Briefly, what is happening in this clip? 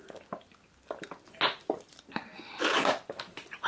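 Close-up mouth sounds of eating fried tilapia by hand: chewing and lip smacks with scattered soft clicks.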